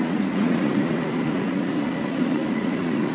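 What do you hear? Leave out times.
PP/PS plastic sheet extrusion line running: a steady machine hum made of several low tones with a faint high whine over it. Two short sharp clicks come late on.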